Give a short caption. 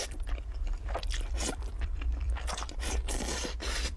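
Close-miked eating: bites and chewing of crisp fried flatbread and noodles, with many short crunches. A steady low hum runs underneath.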